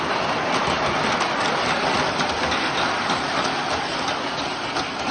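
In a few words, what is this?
model train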